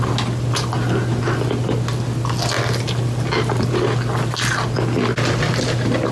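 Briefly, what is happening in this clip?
Close-up eating of crispy fried chicken tenders: the breading is torn apart by hand and chewed, with irregular crisp crunches and chewing sounds.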